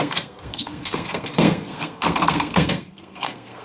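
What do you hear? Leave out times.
Irregular knocks and clicks of metal and plastic parts being handled and pulled apart while dismantling a display monitor for scrap.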